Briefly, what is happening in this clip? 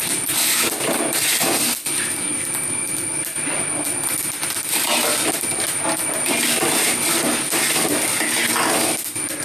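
Metal spoon stirring dry red chillies and coriander seeds as they roast in a metal pan. The spoon scrapes the pan and the seeds and chillies rattle against the metal in irregular strokes.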